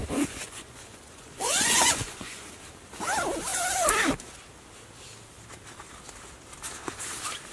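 Tent door zipper pulled in three strokes about two seconds apart, each rising and falling in pitch with the speed of the pull.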